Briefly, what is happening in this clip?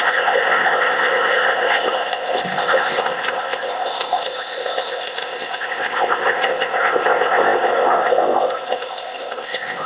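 Underwater water noise picked up by a camera in its housing.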